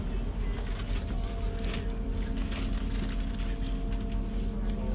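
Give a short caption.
Steady low hum of a diesel train's engine idling, heard from inside the carriage.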